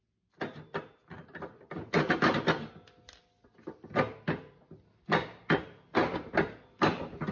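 A run of sharp metal clanks and knocks, starting about half a second in, irregular at first and then about two a second. They come from a riding-mower deck's spindle pulley being worked by hand while it is stuck on its splined shaft.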